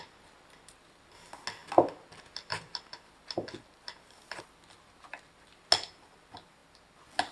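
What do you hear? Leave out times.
Cooked sweet potato being pressed and scraped through a metal mesh sieve with a spatula.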